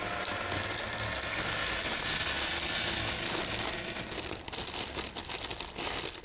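Plastic courier mailer bag crinkling and rustling as hands pull it open, with irregular sharp crackles.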